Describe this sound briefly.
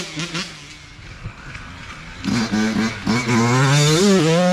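Dirt bike engines revving and easing off as several bikes pass in turn, their pitch repeatedly climbing and dropping with throttle and gear changes.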